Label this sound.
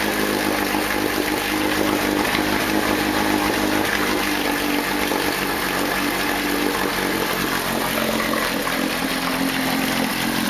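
outboard motor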